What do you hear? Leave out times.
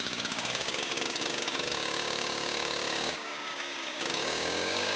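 Gas-powered two-stroke rotary cut-off saw with a 12-inch diamond blade, pull-started and running loud.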